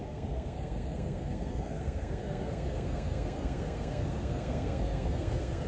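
Water pouring over a check dam and churning in the white rapids below it: a steady, deep rushing.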